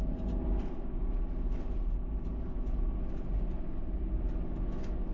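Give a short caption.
Engine running steadily at a constant speed, with a strong low rumble and an even hum.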